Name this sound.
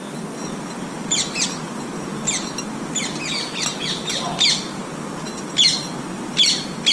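bird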